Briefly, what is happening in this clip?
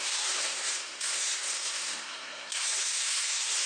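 Clear plastic bag crinkling and rustling in irregular bursts, with polystyrene foam packaging rubbing and a few light knocks, as an espresso machine is unwrapped.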